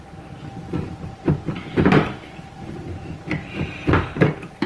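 Manual handheld can opener being cranked around the rim of a metal food can, making a handful of short metallic clicks and clunks at irregular intervals as the cutting wheel bites and the key is turned.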